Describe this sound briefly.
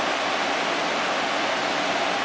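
Industrial wide-belt sanding machine running with a loud, steady noise.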